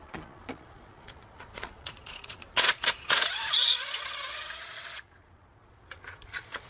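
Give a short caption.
Cordless DeWalt impact driver unscrewing spark plugs in short runs.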